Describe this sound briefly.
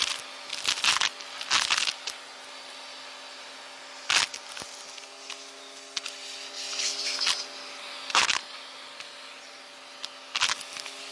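Small plastic beads, buttons and metal can ring pulls clicking and clattering as they are dropped and handled on a woven rug: a string of sharp clicks and short rattles, over a faint steady hum.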